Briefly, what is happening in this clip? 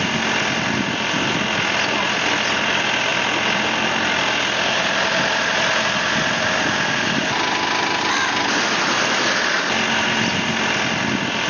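Motor vehicle engine running steadily while driving slowly.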